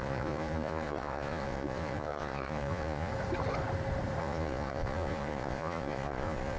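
Outdoor ambience at the water's edge: a low rumble of wind on the microphone and small irregular lapping or ticking sounds, over a faint steady hum.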